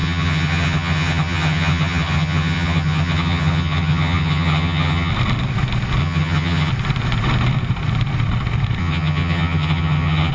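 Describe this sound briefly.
Chevy V8 dragster engine heard from the car's own nose: running steadily at the starting line.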